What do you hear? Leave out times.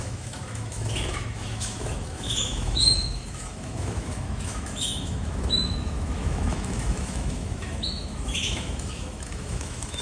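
Domestic canaries in an aviary giving short scattered chirps, with wings fluttering and small sharp taps as birds move about the perches.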